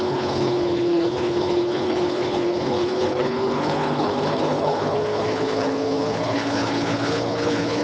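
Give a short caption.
Pro street pulling pickups running hard at high revs as they drag a weight-transfer sled.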